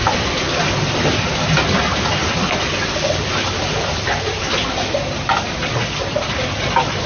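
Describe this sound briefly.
Food frying in a small pan over an open wood fire: a faint, steady sizzle and crackle with scattered sharp ticks.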